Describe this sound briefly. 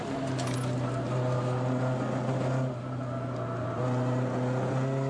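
1980 VW Scirocco Mk1 GT's four-cylinder engine heard from inside the cabin, pulling under load at track pace.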